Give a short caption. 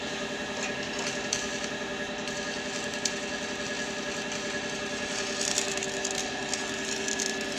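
Stick (arc) welding: the electrode's arc crackling and sizzling steadily, with a steady hum underneath and occasional sharp ticks.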